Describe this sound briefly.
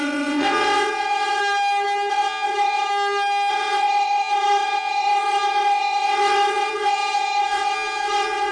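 A long blast on a horn.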